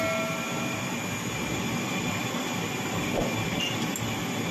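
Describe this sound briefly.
Steady, loud rushing background noise.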